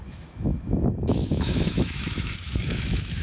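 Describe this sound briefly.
A marinated fish fillet (kahawai) sizzling on a hot stainless steel camping plate over a wood fire.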